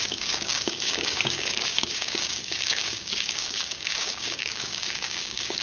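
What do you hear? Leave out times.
Plastic instant-noodle wrapper and foil sauce sachet crinkling and rustling as they are handled and squeezed.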